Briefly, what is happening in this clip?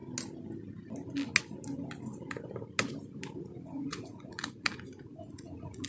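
Small precision screwdriver clicking and scraping on the screws and plastic midframe of a Xiaomi Redmi 4A as it is unscrewed.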